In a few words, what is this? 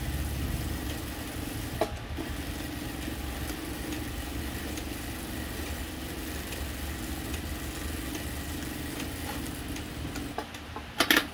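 sewing machine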